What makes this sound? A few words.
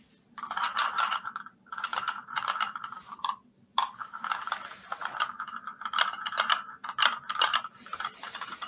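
magnet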